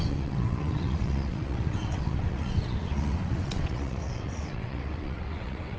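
Outdoor wind rumbling on the microphone, with a few faint high chirps in the first half.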